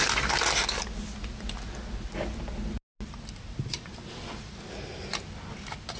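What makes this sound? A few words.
paper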